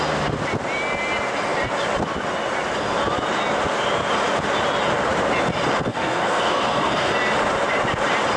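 Steady rush of engine, tyre and wind noise from a moving jeep, heard from on board.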